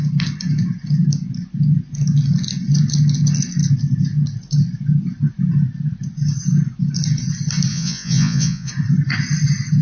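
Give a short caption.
Steady low hum of room tone, with clusters of faint, irregular clicks and ticks.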